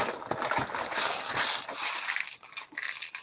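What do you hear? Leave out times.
Rummaging through a container of small tools and hardware: irregular rustling and crinkling with small clicks as plastic packages and small plastic boxes of hardware are moved about.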